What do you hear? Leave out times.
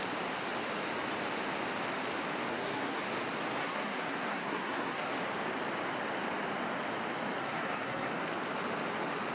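Steady rush of river water, with small waves washing against the bank.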